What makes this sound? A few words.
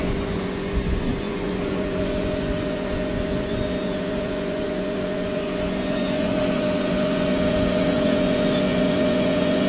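laser cutter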